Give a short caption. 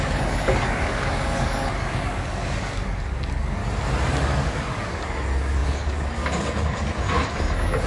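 Side-loader recycling garbage truck's diesel engine running as its arm lifts and tips wheelie bins into the hopper. Three sharp knocks stand out.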